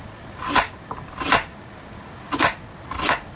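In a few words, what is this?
knife chopping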